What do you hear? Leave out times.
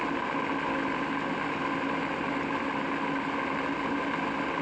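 Standard Modern 1333 gear-head lathe running, its spindle turning and its carriage moving under power feed.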